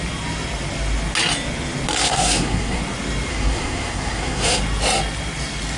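A glass pan lid being lifted off a kadai with a sharp clink and set down with a scraping rub, then two short scrapes of a spatula in the pan near the end.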